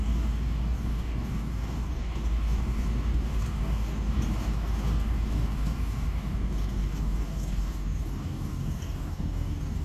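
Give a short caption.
Scania NewOmnicity city bus heard from inside the passenger cabin while driving: a steady low engine and road rumble, with a faint whine that rises and falls in pitch now and then as it changes speed.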